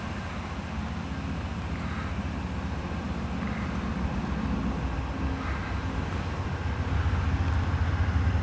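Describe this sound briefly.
A diesel train's low rumble grows louder as it approaches the grade crossing.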